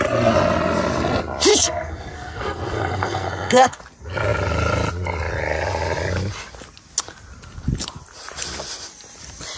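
Two wolves growling at each other in a squabble over jealousy, in two long, low stretches with a couple of short sharp sounds between them. The growling dies down about six and a half seconds in.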